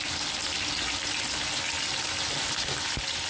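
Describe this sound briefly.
Salted fish pieces sizzling and crackling in hot oil in a frying pan.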